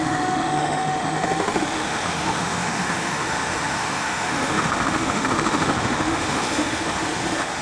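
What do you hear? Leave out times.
Electric food processor motor running steadily with a whine while its slicing disc cuts zucchini pushed down the feed tube.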